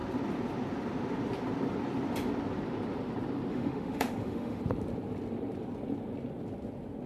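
Morphy Richards Flamio electric kettle heating about a litre of water near the boil: a steady rumble of water coming to the boil. A sharp click about halfway through is the loudest moment, and the rumble eases slightly toward the end.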